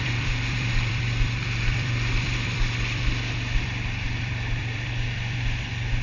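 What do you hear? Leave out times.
Wake boat's engine running with a steady low drone, over the rushing, churning water of its wake around a surfboard.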